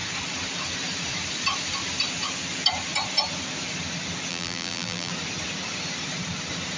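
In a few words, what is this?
mill machinery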